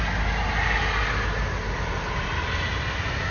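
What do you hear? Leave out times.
Heavy rain falling steadily: a dense, even hiss.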